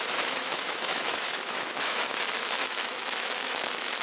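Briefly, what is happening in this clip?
A honeybee swarm crawling and buzzing in a mass on a sheet as it walks into a hive: a dense, steady crackling hiss full of tiny clicks.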